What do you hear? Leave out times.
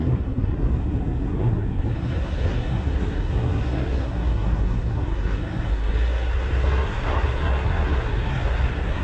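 Car driving at low speed: a steady low rumble of engine and tyre noise.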